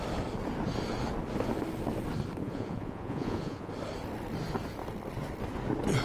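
A rider breathing hard and in rhythm close to the microphone while pedalling a fat bike over packed snow, over a steady rumble of the fat tyres and wind on the mic. There is a louder burst near the end.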